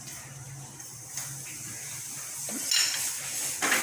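Kitchen utensils clinking twice, about a second apart near the end, over a faint steady low hum.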